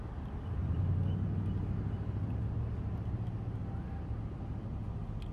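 City street traffic: a vehicle's low engine drone swells about half a second in and holds for a few seconds before easing off, over steady roadway noise.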